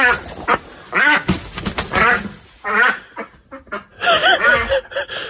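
Runner duck quacking, five or six loud quacks in a row spread over about five seconds.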